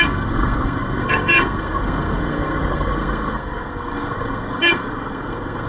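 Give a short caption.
Vehicle horn tooting in short beeps: two quick pairs.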